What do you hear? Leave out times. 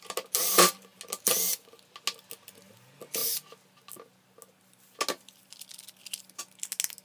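Cordless impact driver run in short bursts, backing out small screws from a plastic tool housing, with clicks and clatter of the tool being handled between runs.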